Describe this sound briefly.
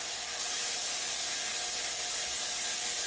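Steady, even hiss with a faint steady hum underneath: the background noise of running aquarium equipment and water.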